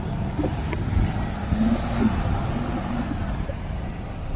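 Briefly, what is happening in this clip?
Cars pulling away and passing close.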